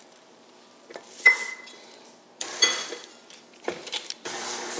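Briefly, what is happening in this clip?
A steel measuring cup knocks a few times against a stainless steel mixing bowl.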